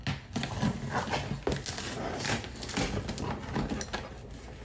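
Packing tape on a cardboard box being slit open with a small plastic cutter: a run of short scrapes, ticks and knocks on the cardboard. Short noises from a pug beside the box are mixed in.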